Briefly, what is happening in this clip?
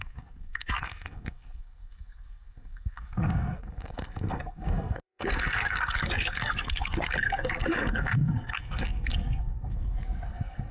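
Water gurgling and sloshing against an underwater camera, in irregular rushes and knocks as the spearfisher moves through the water.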